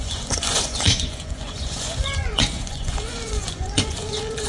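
A pickaxe striking hard, stony soil: three sharp chops about a second and a half apart, the first the loudest.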